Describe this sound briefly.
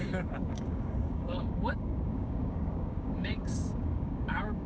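Steady low rumble of a car driving at road speed, heard from inside the cabin, under people talking.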